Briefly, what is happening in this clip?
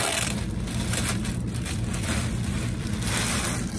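Clear plastic garment bag crinkling and rustling as a knit sweater dress is pulled out of it.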